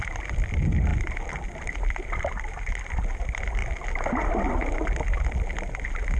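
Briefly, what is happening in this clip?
Underwater sound picked up by a snorkeler's camera: muffled water sloshing over a steady low rumble.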